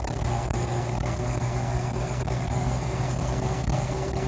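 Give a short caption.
Car engine and road noise heard from inside the cabin at highway speed.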